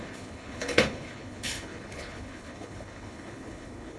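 Small metal shaving-soap tins being handled, a few light clinks and knocks with the sharpest about a second in.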